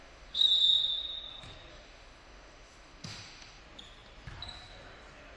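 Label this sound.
volleyball game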